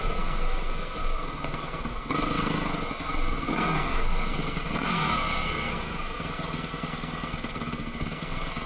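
A Yamaha YZ250F's four-stroke single-cylinder engine runs at low speed as the dirt bike slows to a stop, then idles. There are two short, sharp rev blips about three and a half and four and a half seconds in, each falling away quickly.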